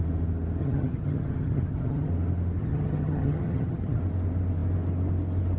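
A shuttle's engine and road noise, heard from inside the cabin while riding: a steady low hum.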